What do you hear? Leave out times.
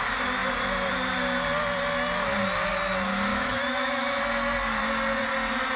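Brushless motors (MultiStar 2150 Kv) spinning Gemfan 5-inch props on a 250-size FPV quadcopter in flight, heard from a GoPro mounted on the craft.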